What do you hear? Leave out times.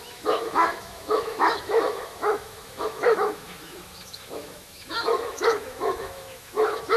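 A pack of farm guard dogs barking over and over, several voices overlapping.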